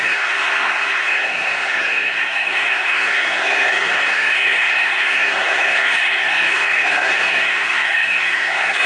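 Revlon One Step hot-air brush dryer running: a steady rush of blown air with a thin high motor whine, jumping suddenly louder near the end.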